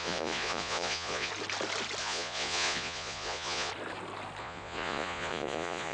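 Water running through a wooden gold-washing sluice while shovels scrape and dump gravel, stones clattering in the trough in many short knocks.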